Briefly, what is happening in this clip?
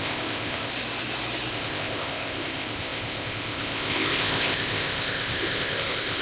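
Bean sorting (grading) machine running, a steady mechanical hum under a dense rush of soybeans pouring through its chutes into a woven sack.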